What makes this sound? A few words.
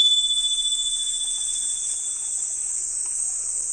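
chime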